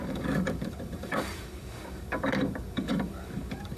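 Light plastic clicks and taps as a plastic dungeon gate is worked into place in a toy playset: a few short, faint clicks, one about a second in and a small cluster in the middle.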